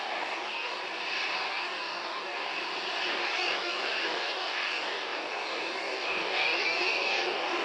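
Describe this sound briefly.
Boeing 737's jet engines running steadily at low thrust as the airliner taxis, a continuous rushing whine with slight swells.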